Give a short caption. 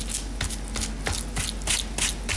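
Hands rubbing and patting dry rub into a raw bone-in pork butt on a cutting board: many quick crisp rustling and scraping strokes over a steady low hum, broken by brief silent cuts between short clips.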